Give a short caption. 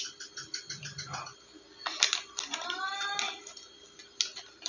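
A paper fries bag crinkling as fries are picked out and eaten, with sharp clicks and mouth sounds.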